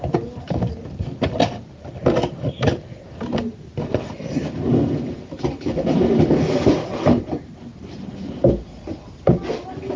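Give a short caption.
Things being handled and moved about.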